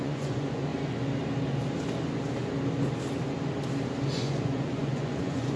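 Steady hum and whoosh of an electric fan running, with a few faint knife strokes on a plastic cutting board as beef is trimmed.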